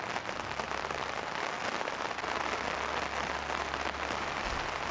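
Steady rain falling on a stretched tarp canopy and on wet ground: an even hiss made of many fine drop ticks.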